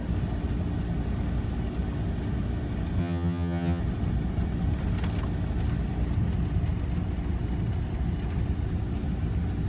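Car driving along a dirt and gravel road, heard from inside the cabin: a steady low rumble of engine and tyres.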